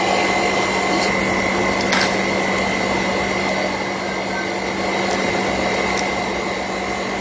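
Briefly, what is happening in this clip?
Steady machine hum at an unchanging pitch, with a few faint clicks as the cracked, frozen cover glass of a Samsung Galaxy S7 edge is pried away from its screen.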